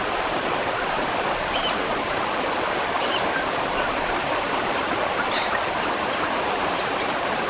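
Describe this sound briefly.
Waterfall rushing steadily.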